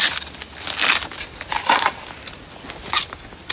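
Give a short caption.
Several short bursts of handling noise from a carbon fiber climbing spur (tree gaff) and its straps being handled and lifted off a tree trunk.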